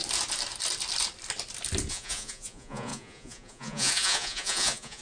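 Clear plastic trading-card pack wrapping crinkling in gloved hands as it is cut open with scissors and handled, in an irregular run of rustles that ease off for a while midway.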